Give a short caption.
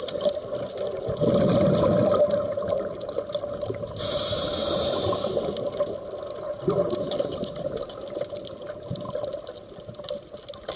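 Scuba diver breathing through a regulator underwater: a short hiss on each inhale.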